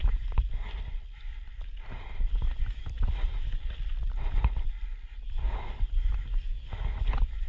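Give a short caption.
Santa Cruz Megatower mountain bike descending a rough dirt singletrack at speed: a steady rumble from the tyres, the ground and wind on the action-camera microphone, with constant rattling and knocking from the chain and frame over roots and bumps.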